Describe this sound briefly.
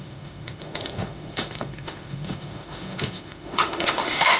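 Adhesive tape pulled off a roll and torn to fix paper pattern pieces in place, with paper rustling and light taps.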